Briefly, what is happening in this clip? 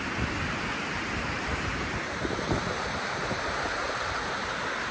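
Wind buffeting the microphone over the steady rush of choppy river water, with one sharp click late on.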